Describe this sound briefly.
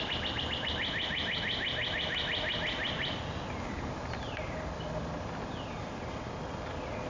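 A songbird singing. It gives two clear whistles that slide down in pitch.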